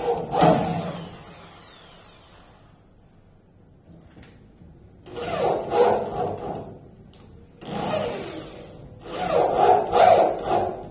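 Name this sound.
woodworking tool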